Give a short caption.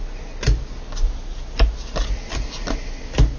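Foil trading cards flipped one at a time through the hands: irregular soft clicks and snaps of card edges, with a brief sliding rustle now and then, over a faint low hum.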